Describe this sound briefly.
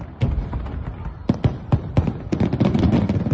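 Aerial fireworks going off.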